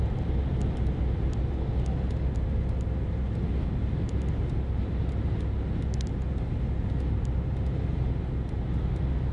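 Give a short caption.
Steady car-interior road and engine noise while driving on a wet dual carriageway, with scattered light ticks of raindrops hitting the windscreen.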